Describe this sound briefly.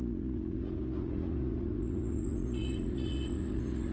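Honda CB1000R Neo Sports Cafe's inline-four engine running steadily under the rider while cruising, with no marked revving.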